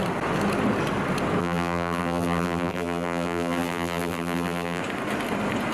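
Paper straw making machine running: a steady mechanical din with rapid fine clicking as paper straws clatter along its steel output conveyor. The sound changes briefly about two and a half seconds in.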